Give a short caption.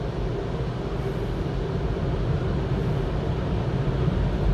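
Automatic tunnel car wash heard from inside the car: a steady wash of water spray and cloth strips sweeping over the body and windshield.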